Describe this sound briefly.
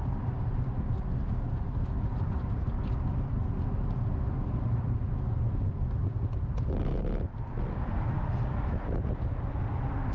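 Wind rushing over an action camera's microphone, with road noise, while riding a road bicycle.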